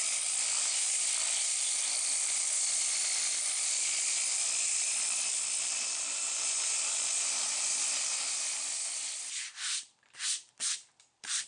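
Dual-action (DA) sander with 80-grit paper sanding fiberglass filler on a dash pad: a steady hiss with a faint motor hum for about ten seconds. It then stops and comes back in five or six short bursts.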